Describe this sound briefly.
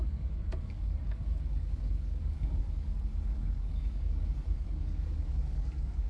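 Steady low rumble of a car driving slowly through town streets, with engine and road noise heard from inside the car.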